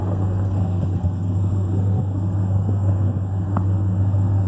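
Truck engine running at low speed, heard from inside the cab as a steady low hum, with a faint steady high-pitched whine over it.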